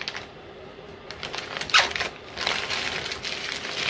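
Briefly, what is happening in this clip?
Gloved hands handling paper coffee filters and working lotion bars out of silicone molds.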